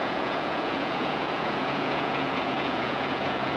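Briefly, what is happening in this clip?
Diesel freight locomotive engine running steadily as it pulls a train slowly past.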